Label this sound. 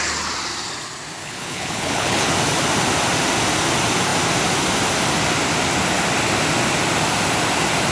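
spillway water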